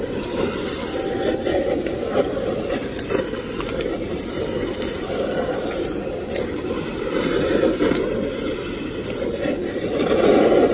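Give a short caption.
Handheld butane torch blasting its flame into a small bucket barbecue grill to fire it up.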